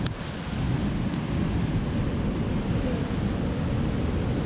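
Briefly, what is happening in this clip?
Linville Falls' white water pouring and churning through a rock gorge: a steady rushing roar. Gusty low rumbling of wind on the microphone runs under it.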